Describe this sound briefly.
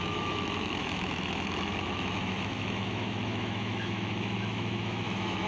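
Massey Ferguson 260 and Ghazi 640 tractors' diesel engines running steadily under load while working a tractor-driven silage chopper and trailer.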